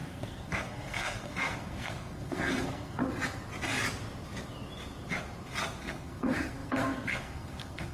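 Wooden spoon scraping and stirring dry semolina around a hot frying pan, in repeated rasping strokes about two a second, as the semolina is dry-roasted toward golden brown.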